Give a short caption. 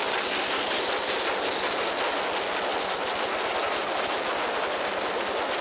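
LNER K1 class 2-6-0 steam locomotive pulling away with its train: a steady, fast run of sharp exhaust beats, with the coaches rolling past.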